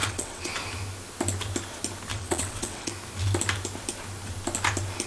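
Irregular clicking of a computer mouse and keyboard as mesh faces are selected one after another, over a low steady hum.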